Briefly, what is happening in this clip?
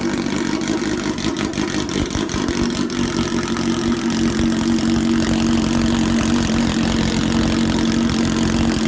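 Kawasaki Ninja H2's supercharged inline-four engine idling through an Austin Racing full Inconel exhaust.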